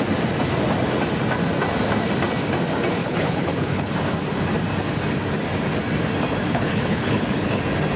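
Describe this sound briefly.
Freight cars of a slow-moving freight train rolling steadily past: continuous rumble and clickety-clack of steel wheels over the rail joints.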